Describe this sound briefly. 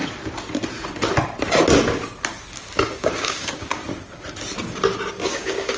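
Unboxing handling noise: a cardboard hard-drive box is knocked and slid against a wooden table and opened, with tearing and rustling of packaging.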